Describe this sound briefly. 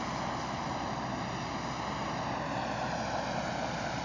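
Light-sport aircraft's piston engine and propeller running steadily at taxi power, a continuous buzzing drone.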